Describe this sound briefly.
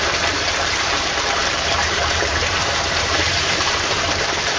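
Spring water pouring steadily from a pipe spout and splashing into a shallow rocky pool.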